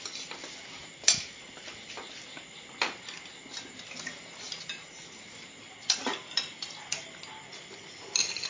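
Metal spoons and chopsticks clinking and scraping against ceramic plates and bowls while people eat: irregular single clinks, a sharper one about a second in and a quick run of them near the end.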